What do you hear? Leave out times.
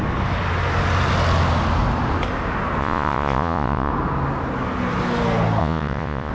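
Road traffic on a busy highway.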